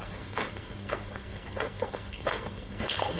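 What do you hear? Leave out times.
Close-miked chewing of gyoza dumplings with the mouth closed.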